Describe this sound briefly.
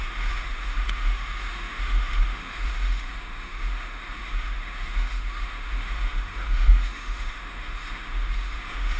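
Mountain bike riding fast down a woodland dirt trail: tyres running over dirt and the bike rattling over bumps, with wind buffeting the microphone in an uneven low rumble.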